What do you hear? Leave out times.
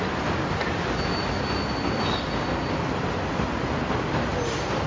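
Steady city traffic noise, an even rumble and hiss, with a few brief faint high-pitched squeals over it.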